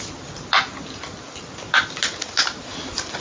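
A small plastic toy capsule clicking as fingers pry at it to open it: about six sharp clicks at irregular intervals, with a few quicker ones near the end.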